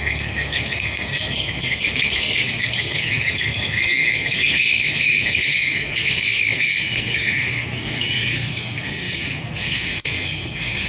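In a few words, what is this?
insects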